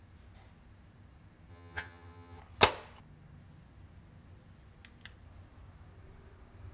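A metal teaspoon clinking against a small ceramic bowl as salt and ground pepper are spooned in: two sharp clinks about a second apart, the second louder with a short ring, then two faint ticks a couple of seconds later.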